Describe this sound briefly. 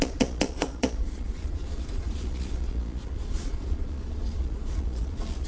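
Small clicks and glassy clinks as a Lamy 2000 fountain pen is handled at a glass ink bottle.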